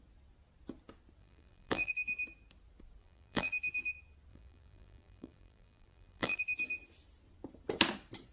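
Cheap portable spot welder with handheld pen probes firing three times, each a sharp click followed by a quick run of about six high beeps. Near the end come scraping and knocking noises as the metal strip and plate are handled.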